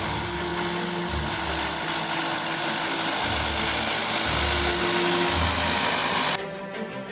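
New Holland TD100 tractor's diesel engine running steadily under load while pulling a five-furrow plough. Near the end the sound goes dull for about a second, as its high end drops out.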